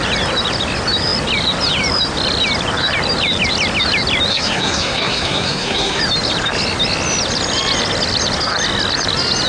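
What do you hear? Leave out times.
A chorus of many birds calling and trilling over a wetland, with a mix of short chirps and rapid trills.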